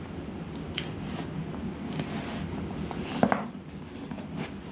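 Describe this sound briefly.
Hands turning over a thick 960-page paperback book.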